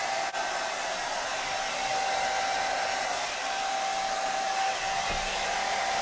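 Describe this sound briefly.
Remington D3010 hair dryer running on its cool setting, a steady rush of air with a constant whine, blowing wet acrylic paint outward across a canvas.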